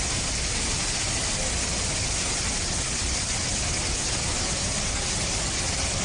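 Steady hiss with a low rumble underneath, even throughout with no distinct events.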